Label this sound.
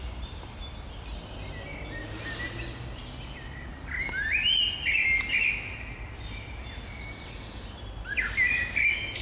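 songbird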